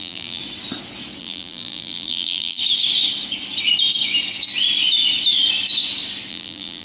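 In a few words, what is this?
bird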